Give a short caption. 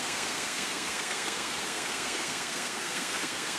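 River rapids: fast water rushing and churning over boulders, a steady, dense rush of white water.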